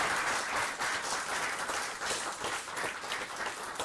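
Audience applauding: dense clapping from many hands, thinning slightly near the end.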